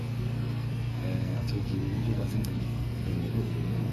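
A steady low hum, with faint voices in the background.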